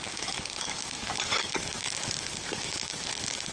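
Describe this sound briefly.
Thin steak cooking directly on hot campfire coals: a steady sizzle broken by many small, irregular crackles and pops from the fat and the embers.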